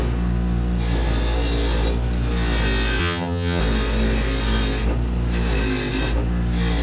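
Delta bench grinder running steadily while its wire wheel scrubs against the steel lamp housing, stripping old paint with a harsh rasping. The rasp breaks off briefly four or five times as the piece is lifted and turned.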